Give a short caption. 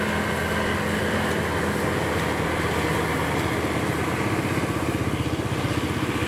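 Yanmar YH850 combine harvester running steadily under load while cutting rice: its diesel engine and threshing machinery make a continuous mechanical drone.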